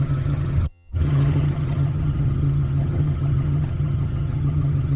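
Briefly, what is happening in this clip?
Forklift engine idling steadily, with a few faint knocks from an inner tube being pulled out of a tractor tire.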